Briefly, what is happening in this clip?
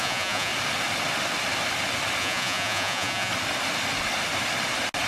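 Waterfall: a broad curtain of water pouring over a rock ledge into a pool, making a steady rush of falling and splashing water.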